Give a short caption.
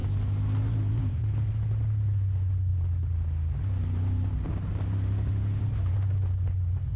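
Honda Talon 1000R side-by-side's parallel-twin engine running, its revs climbing and dropping several times.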